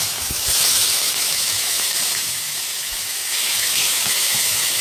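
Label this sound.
frying meat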